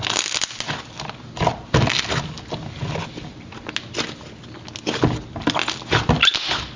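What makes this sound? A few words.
slime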